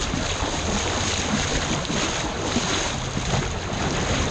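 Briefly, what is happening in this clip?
Lazy-river water sloshing and lapping close to the microphone as it drifts with the current, with wind noise rumbling on the microphone; steady throughout.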